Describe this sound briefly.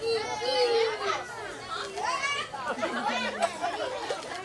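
Background chatter of a crowd of party guests, many overlapping voices with children's voices among them.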